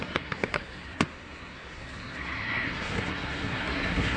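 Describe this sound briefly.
Fireworks display going off: a rapid string of sharp bangs from bursting shells.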